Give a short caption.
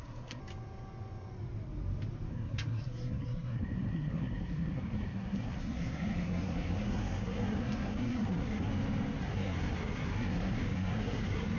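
John Deere combine running with its corn head, heard from inside the cab.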